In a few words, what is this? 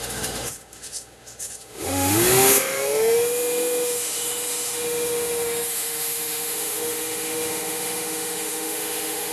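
brush cutter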